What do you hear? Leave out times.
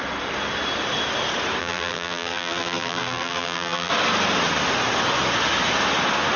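Steady street traffic noise, with the engines of passing vehicles rising and falling in pitch now and then.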